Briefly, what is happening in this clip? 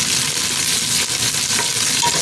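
Whole tilapia frying in hot oil in a pot: a steady sizzle with scattered pops and crackles.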